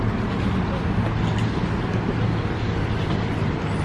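Steady street traffic noise: an even rumble of passing vehicles with a low hum.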